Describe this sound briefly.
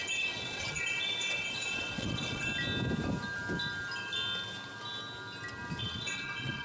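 Wind chimes ringing, many overlapping metal tones struck in turn and left to ring.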